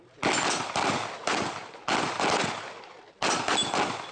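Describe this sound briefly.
Several pistols firing on a firing line.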